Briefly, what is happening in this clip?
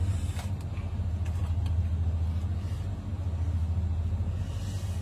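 Steady low machinery hum, with a few sharp knocks on the plastic cutting board as a fish is filleted with a heavy knife.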